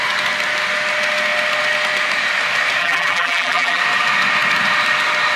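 HO-scale model express train rolling past on the layout: a steady mechanical whir of the wheels on the rails, with a faint constant whine and light scattered clicks.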